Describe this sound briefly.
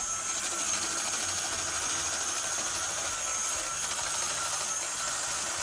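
KitchenAid Artisan stand mixer's motor running the slicer/shredder attachment while celery is pushed through the rotating drum and cut. The motor gives a steady whine carrying two steady tones, one mid and one high, over the noise of the cutting.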